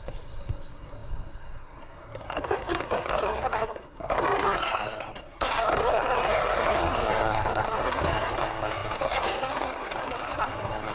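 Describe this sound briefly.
Sharp plastic clicks and knocks from a toy car-carrier truck's case being handled and shut.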